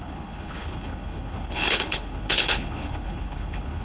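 Papers being handled on a desk: a short rustle about two seconds in, then a quick cluster of crisp rustles or clicks half a second later, over a steady low room hum.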